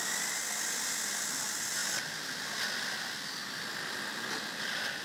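Steady machinery noise of a factory workshop: an even mechanical drone with a faint high whine running through it.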